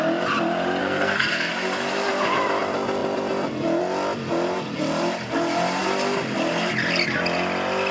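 BMW E30 spinning car held in a wheelspin, its engine revving high and rising and dipping over and over, with the rear tyres screeching as they spin.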